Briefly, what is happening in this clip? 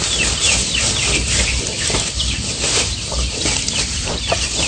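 Chickens clucking, with many short high calls and a few scattered clicks over a steady high hiss.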